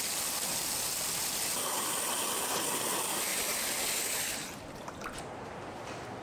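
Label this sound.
tap water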